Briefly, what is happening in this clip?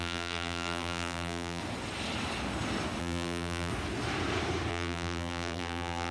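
Boeing 737-800's CFM56-7B turbofan engines on final approach, a steady jet rumble that grows louder as the airliner comes in low.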